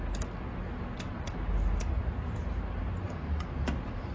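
Scattered small clicks and light taps as a Delco Remy voltage regulator and its wire terminals are handled and pressed into place, over a low steady rumble.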